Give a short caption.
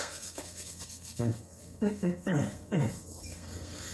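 A knife and a ceramic plate being handled, giving short clinks, knocks and scrapes at irregular intervals.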